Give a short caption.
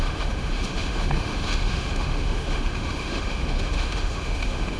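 Steady ambient noise aboard a fishing boat at sea: a low rumble with the wash of water along the hull, with no distinct events.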